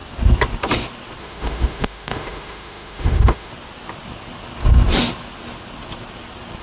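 Hand tools working a bolt on a motorcycle's headlight and windshield bracket: scattered sharp metal clicks, a few dull knocks, and a short rustle about five seconds in.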